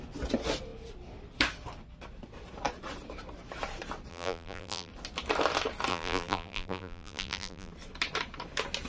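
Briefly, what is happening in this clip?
Unboxing handling noise: a graphics card in a plastic bag crinkling and rustling as hands work it in its foam packaging tray and lift it out, with scattered sharp clicks and knocks against the box.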